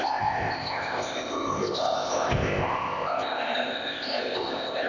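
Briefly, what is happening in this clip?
Live sound of a basketball game in a gym: the ball bouncing on the hardwood floor amid indistinct players' voices, echoing in the large hall.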